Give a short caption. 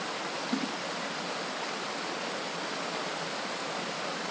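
Steady rush of a forest waterfall and the creek pouring over rocks below it, an even unbroken noise.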